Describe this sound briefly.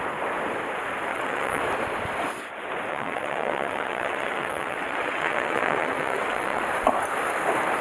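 Sea water washing and surging among the rocks and concrete blocks of a breakwater, a steady rushing noise, with wind buffeting the microphone.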